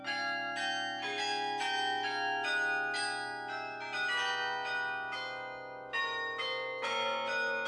Les Pinces, Pl. de la République, Tourcoing, France - Église St-Christophe - Tourcoing - Carillon
Église St-Christophe - Tourcoing
Carillon
Maître carillonneur : Mr Michel Goddefroy
1 July 2020, 16:00